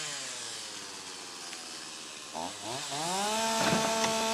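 Chainsaw's two-stroke engine winding down from high revs to a lower speed, then revved back up about two and a half seconds in and held at full throttle, with sharp cracks of wood and brush being cut.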